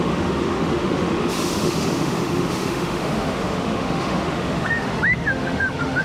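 City street traffic with a large vehicle, such as a bus, running close by: a steady low engine rumble, a brief airy hiss about a second in, and a wavering high-pitched squeal in the last couple of seconds.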